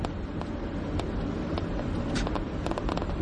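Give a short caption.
Steady road and engine rumble of a moving car heard from inside the cabin.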